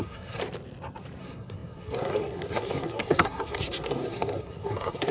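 Gill net being hauled aboard a small boat: scattered knocks and scraping, getting louder and busier about one and a half seconds in.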